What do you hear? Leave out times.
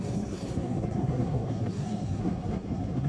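Japanese level-crossing warning bell ringing in a steady, repeating ding while a JR Kyushu 817 series electric train approaches and passes, its wheels clattering over the rail joints.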